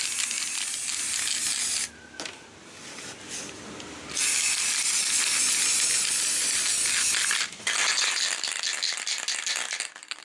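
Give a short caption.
Aerosol spray can of grey primer spraying onto miniature figures: four long hissing bursts with short breaks between them.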